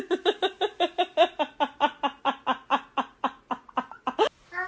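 A person laughing in a fast run of short, pitched giggles, about five a second, that stops abruptly about four and a half seconds in. A falling, wailing cry starts right at the end.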